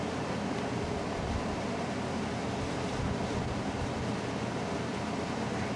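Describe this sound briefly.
Window air conditioner running: a steady, even noise that holds at one level throughout.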